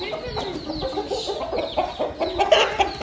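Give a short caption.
Chickens clucking in a farmyard.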